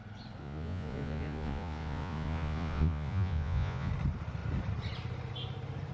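Women's voices talking faintly in the background over a steady low rumble.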